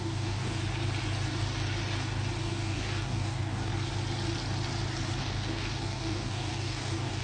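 Steady low hum with an even hiss over it. Underneath, spiced boiled potatoes are stir-fried on a high gas flame and stirred with a silicone spatula in a nonstick kadhai.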